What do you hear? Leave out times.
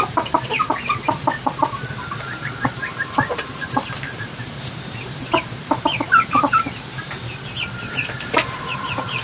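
Silkie chickens clucking quietly, in quick runs of short notes that come and go, with a faint steady low hum underneath.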